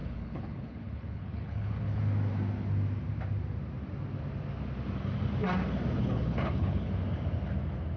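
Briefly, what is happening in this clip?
Low rumble of a running vehicle engine that swells and eases.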